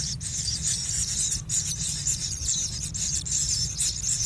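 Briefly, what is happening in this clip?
A nestful of kingfisher chicks keeps up a dense, continuous high-pitched chorus of begging calls.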